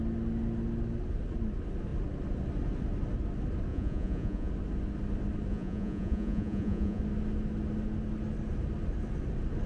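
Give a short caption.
Toyota 86's flat-four engine driven hard on track.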